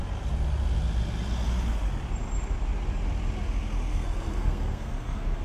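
Busy city road traffic: cars moving slowly past close by, a steady low rumble of engines and tyres.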